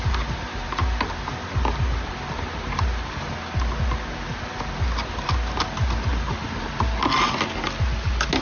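Small plastic clicks, taps and handling of a thin polycarbonate RC car body shell as LED taillight housings are pressed into it. A longer rustle of the flexing shell about six and a half seconds in, and a sharper click just before the end.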